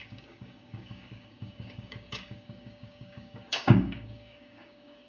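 Kitchen handling sounds: a spoon working payasam in a glass serving bowl, with soft rapid tapping at about four or five taps a second, then a single loud knock about three and a half seconds in.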